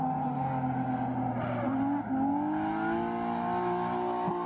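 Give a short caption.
Car engine revved hard and held at high revs while the car drifts, with tyre noise from the slide. It makes two long pulls.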